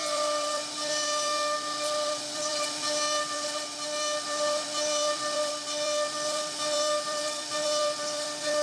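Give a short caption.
CNC router spindle running at speed while its bit mills a relief carving into a wooden panel: a steady high whine over the hiss of cutting, wavering a little in loudness as the bit moves through the wood.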